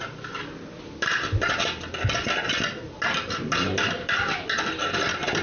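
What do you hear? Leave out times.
Metal spoon scraping canned sardines out of an opened tin into a plastic bowl, metal scraping and clicking against the tin.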